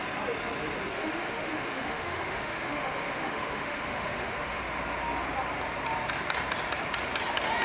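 Murmur of voices over a steady background rush, then from about six seconds in, quick rhythmic hand clapping by trackside spectators, about four claps a second, urging on a passing track cyclist.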